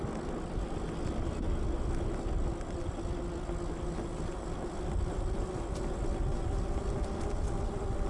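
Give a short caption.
Wind buffeting the microphone and the road rumble of an e-bike in motion, with a faint steady hum from its motor.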